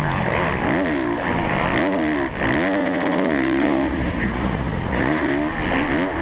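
Kawasaki KX450F single-cylinder four-stroke motocross engine at race pace, heard close up from on board, its pitch climbing and dropping again and again as the throttle opens and closes, holding high for about a second midway. A few sharp ticks near the end.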